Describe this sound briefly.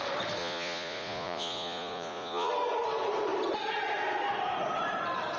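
Live sound of a basketball game in a gym: the ball bouncing on the hardwood, with indistinct shouts from players and spectators echoing in the hall.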